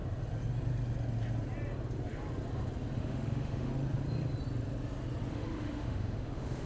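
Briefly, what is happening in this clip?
Suzuki GS motorcycle engine running steadily at low revs through its exhaust, which has been modified to sound louder.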